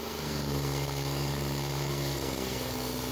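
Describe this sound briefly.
SP7015 stump grinder's engine running hard, its pitch sagging and recovering again and again as the cutter wheel bites into the stump under load. A steady noisy hiss of grinding runs under it.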